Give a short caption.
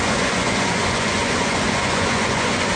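Steady, even hiss with a faint constant hum: the background running of a fish hatchery's water flow and equipment around the larvae tank.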